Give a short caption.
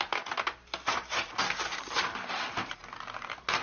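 Cardboard-and-plastic blister packaging of a pack of gel pens being torn open by hand: a dense, irregular run of tearing, crackling and crinkling, with the plastic pens clicking together as they are pulled out.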